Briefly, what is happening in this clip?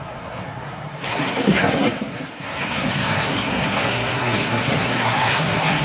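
Diesel engine of a tracked logging skidder running as it winches a load of logs off a timber truck.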